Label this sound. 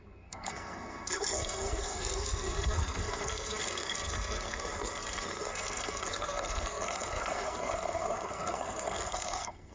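water pouring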